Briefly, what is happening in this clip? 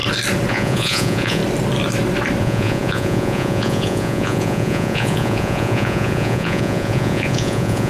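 A person chewing a mouthful of barbecue potato chip with a sour gummy on it.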